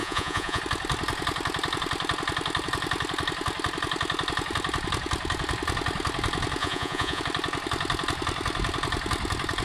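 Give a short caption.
Mini tractor engine running steadily at an even speed, loud and unchanging.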